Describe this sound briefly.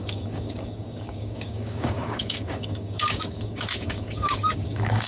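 Hand-ratcheting come-along cranked to stretch fence wire.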